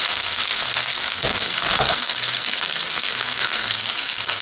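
Starch-dusted shrimp shallow-frying in a little hot oil in a pan: a steady sizzle with scattered small crackles, as they are left to turn golden.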